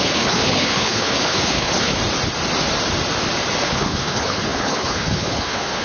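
Ocean surf breaking and washing up the shore, heard as a steady, even rush of noise.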